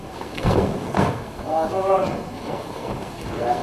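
Bare feet scuffing and stepping on foam floor mats as two grapplers hand-fight, with a sharp slap about a second in. A person calls out briefly in the middle and again near the end.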